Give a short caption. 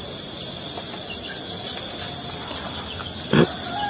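Steady, high-pitched chorus of insects.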